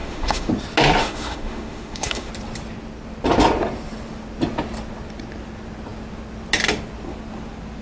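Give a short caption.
Dishes and utensils being handled while cooking.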